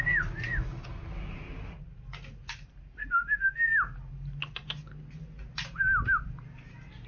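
Person whistling: three short whistles a few seconds apart, each holding a pitch and then dropping away, with a few light taps in between.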